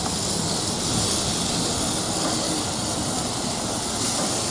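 Raw filet mignon steaks sizzling on a preheated, oiled barbecue grill grate as they start to sear: a steady hiss.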